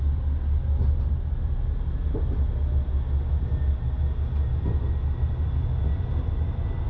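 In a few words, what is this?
tram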